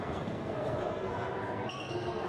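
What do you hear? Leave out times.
Basketball game sound in an echoing school gym: a ball dribbled on the hardwood court, sneakers squeaking now and then, and the crowd and players talking and calling out throughout.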